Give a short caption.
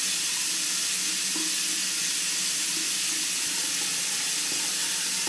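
Tap water running steadily into a sink: an even, unbroken hiss.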